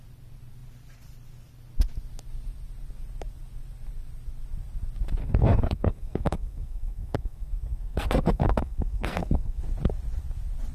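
Handling noise from a hand-held phone microphone: a sharp knock about one and a half seconds in, then bursts of low thumps and rubbing through the second half, over a low steady hum.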